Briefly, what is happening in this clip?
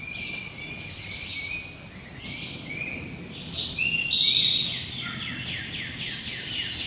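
Outdoor birdsong.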